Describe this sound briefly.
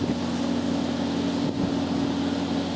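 Steady low mechanical hum with wind noise on the microphone.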